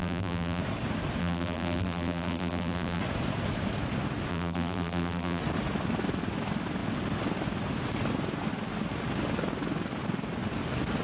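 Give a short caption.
Steady aircraft noise in flight: a KC-130J tanker's engines and CH-53E Super Stallion helicopters' rotors running together with wind rushing past the microphone, a low, even drone with no distinct beats or changes.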